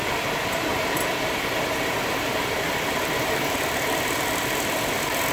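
Car ventilation blower running steadily at its third speed, a constant rush of air through the dashboard vents, with the low hum of the idling engine under it.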